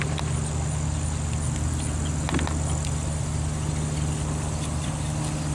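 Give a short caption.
Soft hoofbeats of a ridden Belgian draft gelding moving around a dirt arena, over a steady low hum.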